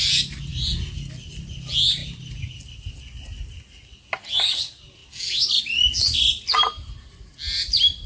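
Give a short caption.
Small birds chirping and calling repeatedly, in short high chirps and quick glides. A few sharp snaps come in between, the sound of drumstick (moringa) pods being cut with a hand blade.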